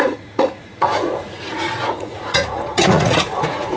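A wooden spatula stirring milk and soaked rice in a pan, with a couple of sharp knocks in the first second, then uneven scraping strokes that are loudest about three seconds in.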